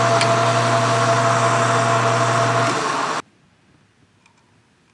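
A metal lathe runs with a steady hum and whine as a boring bar takes a light cut inside a bronze hub's bearing bore. The sound cuts off abruptly about three and a half seconds in, leaving near silence with a few faint light clicks as the bearing is tried in the bore.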